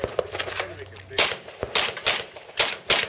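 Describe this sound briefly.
A handgun fired again and again: dozens of sharp shots, mostly in quick pairs and short strings, separated by brief gaps.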